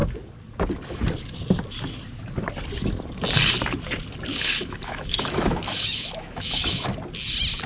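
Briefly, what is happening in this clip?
Water sloshing and splashing with scattered knocks and clatter aboard a small fishing boat at sea.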